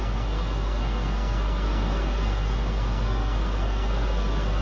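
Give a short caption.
Celluloid-style table tennis ball clicking and pinging off the table and rackets in a few short rallies, each hit a sharp click, some with a brief high ring. A steady low hum runs underneath throughout and is the loudest thing.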